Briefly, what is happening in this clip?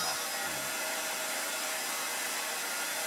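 CNC router spindle driving a 9 mm high-speed steel end mill that spirals down into Douglas fir, cutting the wood. Steady whine over a continuous rasp of chips being cut.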